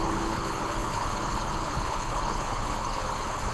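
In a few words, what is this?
background noise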